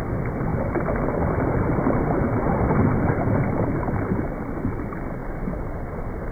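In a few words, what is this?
waves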